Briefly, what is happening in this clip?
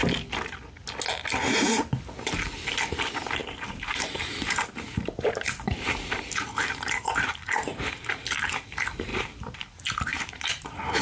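Close-miked chewing of a spicy whelk, cucumber and thin noodle salad: many short, wet, crunchy bites.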